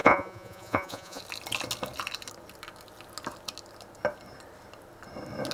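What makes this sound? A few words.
pouring soup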